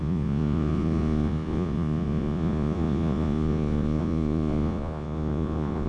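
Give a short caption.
Motorcycle engine running on the move, its pitch rising and falling as the throttle changes.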